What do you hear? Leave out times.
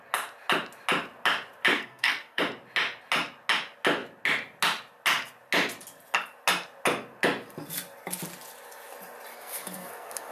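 Hatchet hewing the side of a buckthorn blank on a wooden chopping stump.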